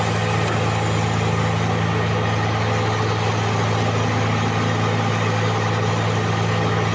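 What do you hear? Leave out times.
Hydraulic excavator's diesel engine running steadily at a constant pitch, with a strong low hum.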